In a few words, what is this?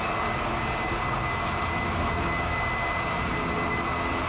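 ambient noise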